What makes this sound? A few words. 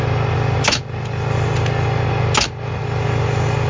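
nail gun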